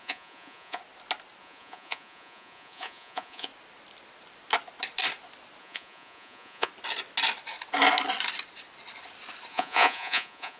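Scattered small clicks and taps of circuit boards and small parts being handled on a desk, with a louder sharp click about five seconds in and again about ten seconds in. A brief rustle about eight seconds in.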